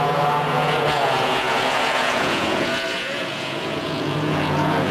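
Vintage racing motorcycle engines running hard at high revs on the track, their pitch rising and falling as the bikes accelerate and go by.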